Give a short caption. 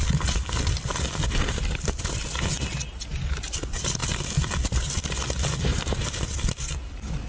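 Dry, crumbly dirt crushed by hand and falling into a plastic tray with a dense crunching crackle.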